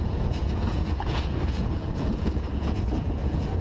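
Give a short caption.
Roller-coaster car running along its steel track: a steady rumble of the wheels on the rails, with scattered clicks and rattles.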